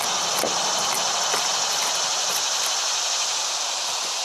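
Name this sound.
spoon scraping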